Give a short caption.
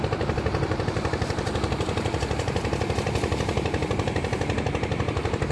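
A steady, rapid mechanical clatter of an engine running close by.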